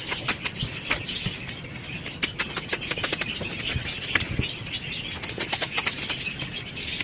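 Kitchen knife cutting the skin off eggplant pieces on a wooden cutting board, a faint run of rapid small crackling clicks.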